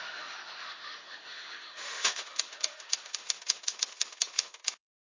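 Typewriter key clicks, about five a second for some three seconds, starting about one and a half seconds in and cutting off suddenly. Before them, laughter.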